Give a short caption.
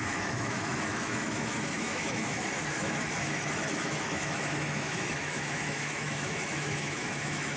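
Sacha inchi shelling machine and its motor-driven inclined belt conveyor running with nuts in the line: a steady, dense mechanical noise with a low hum underneath.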